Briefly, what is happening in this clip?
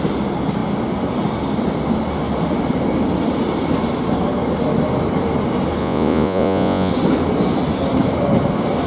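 High Speed Train (InterCity 125) rolling past over pointwork with a steady rumble of wheels on rail.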